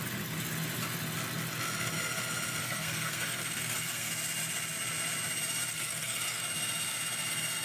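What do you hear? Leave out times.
Bandsaw running steadily while its blade cuts through a wooden block, sawing out a spoon blank.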